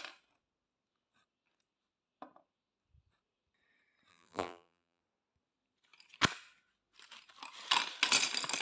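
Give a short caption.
Hands handling a zippered hard-shell pencil case, markers and drawing pencils on a glass tabletop: two long stretches of rustling, scraping noise with scattered sharp clicks and taps as things are set down.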